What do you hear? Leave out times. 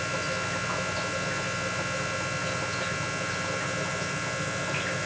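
Steady buzzing hum of a small electric motor.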